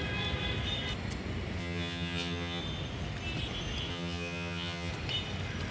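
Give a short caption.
Road traffic rumbling steadily, with several short horn toots. A few sharp clicks sound over it.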